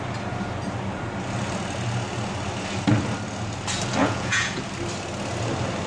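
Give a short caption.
Heavy construction machinery running with a steady low drone.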